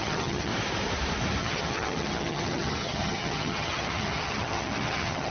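Waterfall pouring down a rock face into a plunge pool, heard close up as a steady, even rush of water.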